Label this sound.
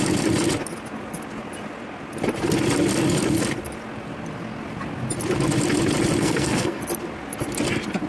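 sewing machine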